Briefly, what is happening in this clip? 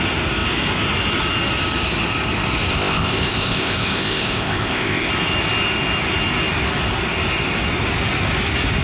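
Jet aircraft engines running on the airport apron: a steady, unbroken noise with a thin, high, steady whine above it.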